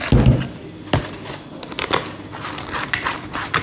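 Slime activated with laundry detergent being worked by hand, giving sticky clicks and crackles, with a heavy bump about a third of a second in.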